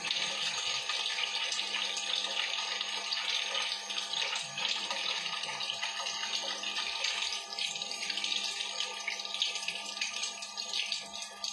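Kitchen tap running water into a sink during washing-up, a steady hiss.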